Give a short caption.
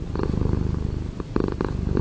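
Mother cat purring steadily while nursing her newborn kittens.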